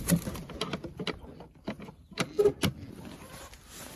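Welded-wire mesh of a pigeon pen rattling and clinking as it is handled: a string of sharp knocks, loudest in a quick cluster about two and a half seconds in.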